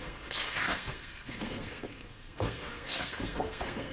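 Pages of a large hardcover album being turned by hand: several soft paper swishes and rustles, with one sharp tap about two and a half seconds in.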